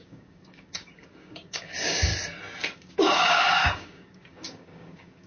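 A person breathing out hard twice, two noisy hissing breaths about one and a half and three seconds in, reacting to an intensely sour candy.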